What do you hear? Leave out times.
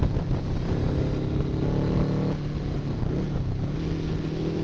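MV Agusta 600 inline-four motorcycle engine under hard acceleration on track, heard from on board.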